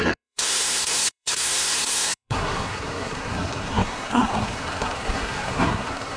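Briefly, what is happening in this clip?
Sportbike engine running at low revs as the motorcycle rolls in and stops.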